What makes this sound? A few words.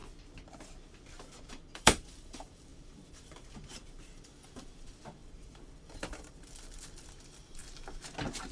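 cardboard box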